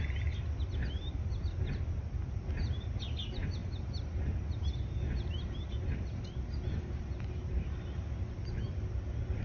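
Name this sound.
bird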